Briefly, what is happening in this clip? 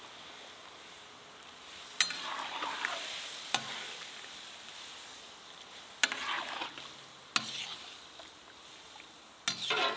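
Broth boiling hard in a pot while a metal ladle stirs it, knocking and scraping against the pot's sides several times with sharp clinks.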